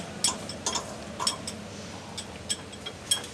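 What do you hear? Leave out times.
Irregular sharp metallic clicks and clinks of hand tools and parts as a technician works on the handrail drive chain and sprocket in the machinery pit of a moving walkway.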